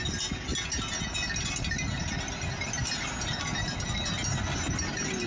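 Light tinkling of small bells, of the kind worn by a grazing cattle herd, scattered and irregular, over a low, uneven rumble.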